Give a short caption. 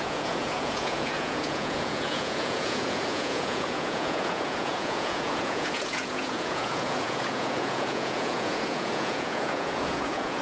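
Breaking waves and whitewater rushing steadily around a center-console boat running through rough inlet chop, with a few sharper splashes.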